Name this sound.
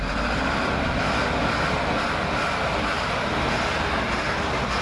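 truck engine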